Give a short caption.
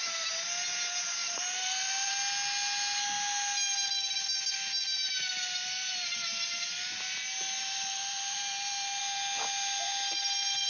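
Handheld rotary tool with a small grinding stone running at a steady high-pitched whine while grinding down a small toy car body. The pitch sags and recovers as the stone is pressed against the work.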